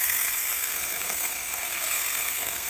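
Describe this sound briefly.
Small 20-volt cordless mini chainsaw running, its chain cutting through pine branches.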